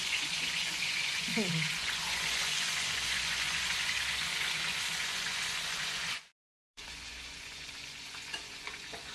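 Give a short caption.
Masala-marinated chicken leg pieces sizzling as they fry in hot oil in a stainless steel pan.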